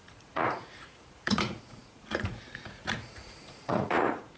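About six sharp, irregular knocks and clacks of a metal T-handle spark plug wrench and hands against the plastic housing of a Stihl MS210 chainsaw while its spark plug is being removed.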